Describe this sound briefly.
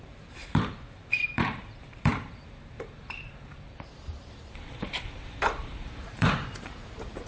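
A basketball being dribbled on hard outdoor pavement.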